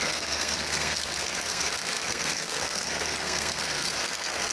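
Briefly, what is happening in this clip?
Kurkure extruder machine running steadily: a low hum under a dense, even rattling clatter.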